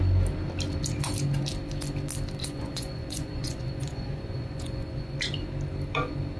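Beef meatball paste squelching as it is squeezed up through the fist and scooped off with a metal spoon, with scattered faint clicks of the spoon and small wet sounds as the balls go into the water in the pan.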